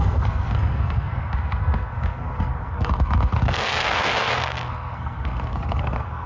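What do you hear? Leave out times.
Consumer fireworks going off.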